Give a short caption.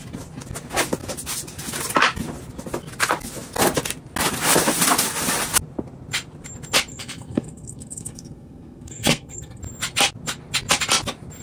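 Flat-pack furniture being unpacked and handled.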